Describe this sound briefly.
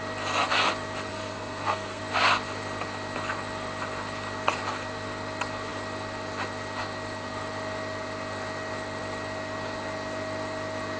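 Steady electrical hum made of several constant tones.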